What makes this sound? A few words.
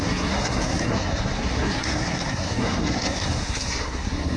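motorcycle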